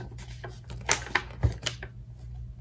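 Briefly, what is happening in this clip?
Folded paper airplane being handled by hand.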